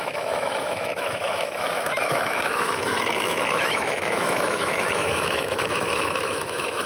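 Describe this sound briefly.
Ball-bearing wheels of a rolimã cart rolling down an asphalt road: a steady, gritty rolling rumble.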